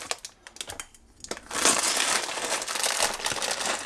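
Plastic bag of popcorn kernels crinkling as it is handled and opened: a brief rustle, a short pause about a second in, then steady crinkling from about two seconds in.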